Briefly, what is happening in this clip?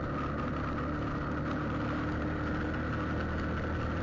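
Motorcycle riding along at a steady speed, heard from a camera mounted on the bike: a loud, continuous engine drone with a low rumble.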